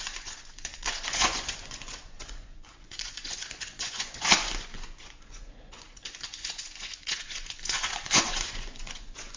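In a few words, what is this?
card pack wrapper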